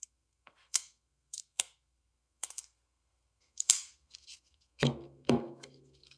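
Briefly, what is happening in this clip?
Civivi Vision FG folding knife being opened and closed by hand: a series of sharp clicks and snaps as the blade swings out and locks and is folded shut.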